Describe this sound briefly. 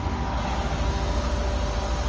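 City street traffic: a steady rumble of vehicles with a few faint steady tones above it.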